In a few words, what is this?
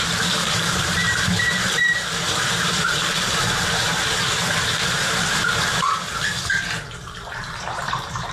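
bathtub faucet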